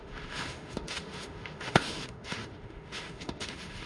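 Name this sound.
tennis racket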